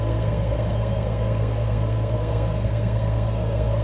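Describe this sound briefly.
Steady low electrical hum from the bench test setup.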